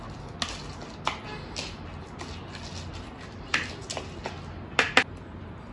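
Scattered light clicks and taps of a wooden chopstick against a plastic funnel, pushing glutinous rice and pig blood filling down into a sausage casing, over a low steady hum. The two sharpest clicks come close together about five seconds in.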